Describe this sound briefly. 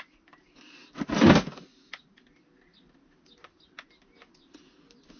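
Small clicks and taps of hot-glue-gun work on a wooden block at a workbench.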